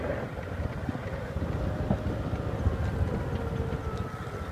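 Small farm tractor's engine running steadily while it hauls a heavily loaded cart.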